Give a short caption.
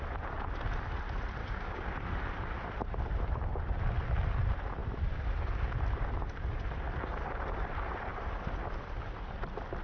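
Wind buffeting the action camera's microphone and tyre rumble from a ridden electric scooter: a continuous rushing noise with deep rumble, a faint steady hum underneath and a few sharp knocks.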